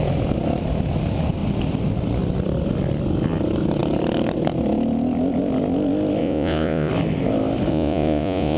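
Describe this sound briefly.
Yamaha YZ250F single-cylinder four-stroke dirt bike engine ridden hard, its pitch rising and falling over and over as the throttle is opened and shut and the gears change.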